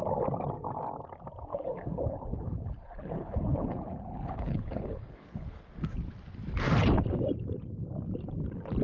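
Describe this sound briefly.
Sea water sloshing and gurgling around an action camera dipped underwater by a swimmer, muffled and turbulent.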